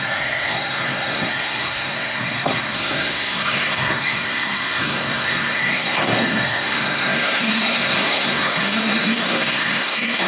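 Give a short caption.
Lobo dual 45-degree cut-off saw with automatic feeder running with a steady motor hum and sharp clicks from the feed mechanism.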